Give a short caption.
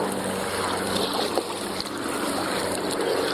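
Steady splashing and trickling of water around a kayak being paddled: paddle blades dipping and dripping, and water washing past the hull.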